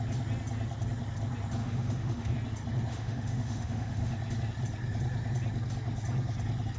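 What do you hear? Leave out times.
Big-block Buick V8 with an aftermarket cam, idling steadily through loud exhaust.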